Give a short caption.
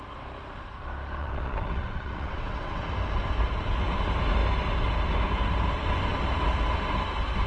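Motorcycle on the move: engine and rushing wind noise on the camera microphone.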